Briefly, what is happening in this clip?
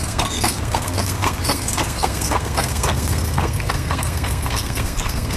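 Hooves of a mule team and a horse clip-clopping on asphalt as mule-drawn covered wagons and a horse-drawn buggy walk past.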